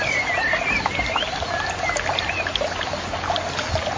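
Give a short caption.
Water trickling steadily from a hang-on-back aquarium filter into the tank.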